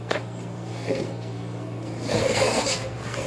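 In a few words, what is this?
hand plane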